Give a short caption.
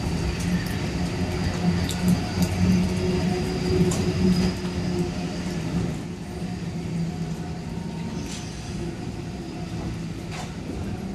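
Randen high-floor tram running on the rails: a steady low rumble of wheels and motors.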